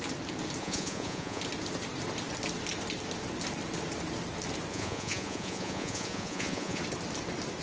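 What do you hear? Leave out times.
Heavy rain falling steadily on wet asphalt and concrete pavement and splashing into puddles, with a dense patter of individual drop impacts.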